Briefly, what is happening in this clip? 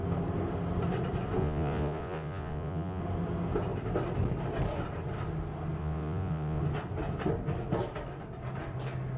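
Car rolling slowly along the decks of a car-carrying shuttle train's wagons, heard from inside the cabin. Its engine gives a low rumble, and irregular clunks and rattles come as the tyres cross the plates and joints of the wagons.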